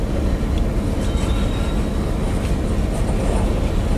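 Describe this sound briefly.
Freight cars rolling past with a steady low rumble of wheels on rail.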